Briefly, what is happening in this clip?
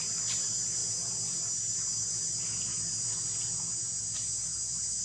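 Steady high-pitched chorus of insects buzzing without a break.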